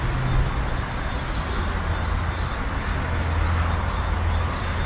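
A steady low mechanical hum under a haze of outdoor background noise, with a few faint high chirps now and then.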